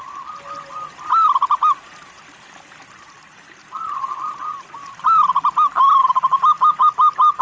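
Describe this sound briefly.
Zebra dove (local perkutut) singing: repeated phrases of short cooing notes, some running on into long fast rolling series.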